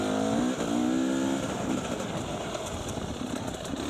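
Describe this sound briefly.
Enduro dirt bike engine under constant throttle changes.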